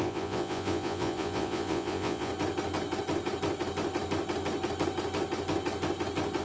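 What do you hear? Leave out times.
CNY computerized embroidery machine stitching a design: a steady, rapid needle chatter over a motor whine.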